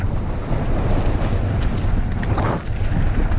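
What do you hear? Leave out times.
Wind buffeting a helmet-mounted camera's microphone as a mountain bike descends a dirt trail at speed, with tyre noise and scattered knocks and rattles from the bike over rough ground.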